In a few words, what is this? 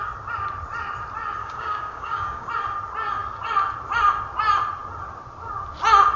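crow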